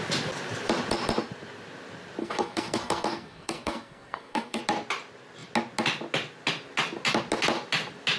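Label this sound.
tapping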